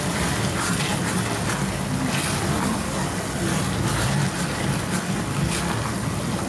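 Chicken curry sizzling in a stainless steel pan on a gas flame while a wooden spatula stirs it, with occasional faint scrapes of the spatula against the pan.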